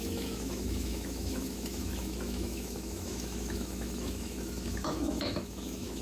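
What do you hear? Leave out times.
Tempura shrimp deep-frying, submerged in oil in a pan: a steady sizzle, with a few light clinks of bowls and utensils.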